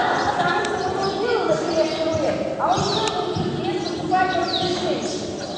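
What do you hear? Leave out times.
Small birds chirping.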